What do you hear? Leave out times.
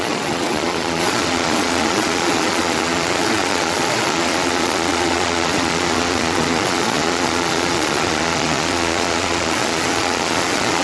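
Steady rushing background noise with a faint low hum and no distinct events.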